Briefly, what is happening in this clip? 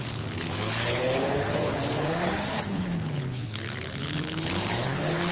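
Several compact-car engines revving up and down at once, their overlapping pitches rising and falling as the mini demolition derby cars manoeuvre and push.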